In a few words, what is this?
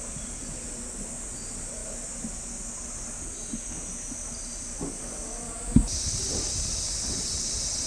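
insects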